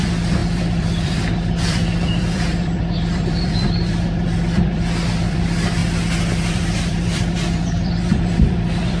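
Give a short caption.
A steady engine hum from a running machine.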